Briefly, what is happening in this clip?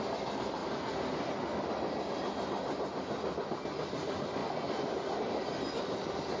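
Manifest freight train rolling past: a steady, loud rumble of the cars' wheels on the rails.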